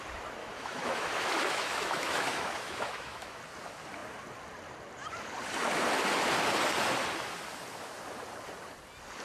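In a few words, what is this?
ocean waves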